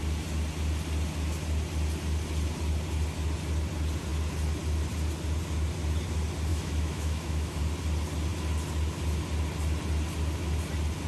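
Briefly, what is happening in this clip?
Diesel engine on a standing passenger train idling: a steady low drone with a fast, even throb.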